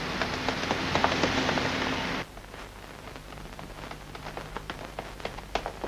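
City street noise: a steady hiss with scattered clicks and taps. About two seconds in it cuts off abruptly to a much quieter background with faint taps.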